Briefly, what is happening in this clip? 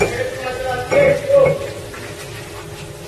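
Hot water poured in short, faint splashes into a baking tray around foil pans of cake batter, filling a water bath.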